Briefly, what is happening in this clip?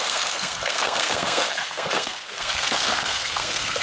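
Muddy water sloshing and splashing as a horse rolls in a shallow puddle, with many small sharp splashes.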